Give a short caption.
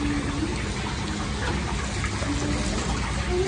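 Steady trickle of running water from the stream and fish pond that flow through the restaurant.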